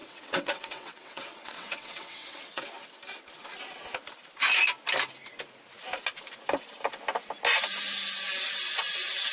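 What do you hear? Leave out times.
Corded electric drill spinning a rotary cutting bit against a wooden door frame, grinding down the spot where the door was sticking.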